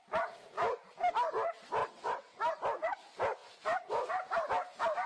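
Hunting dogs barking nonstop in rapid, high, yelping barks, about three a second.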